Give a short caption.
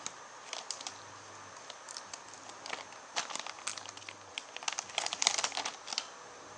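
Thin plastic drink-powder sachets and kit packaging crinkling and crackling in irregular bursts as they are handled and tapped out over a plastic flask.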